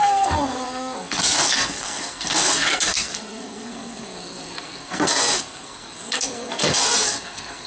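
A kitten gives one falling yowl at the start. Then come about five short, loud, noisy bursts: a dog's paws striking and scraping the outside of a car door, with the kitten hissing back.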